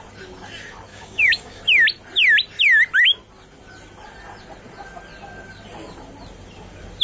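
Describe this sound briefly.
A caged bimoli bulbul singing. It gives about six short bursts of quick, sharp, downward-slurred whistled notes, each burst a run of four to eight notes.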